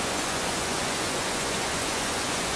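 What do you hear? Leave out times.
Steady outdoor background hiss: an even, featureless noise with no distinct events.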